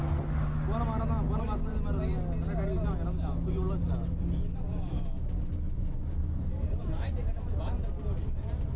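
Bus engine and road noise heard inside the passenger cabin of a moving bus: a steady low drone and rumble with voices talking over it.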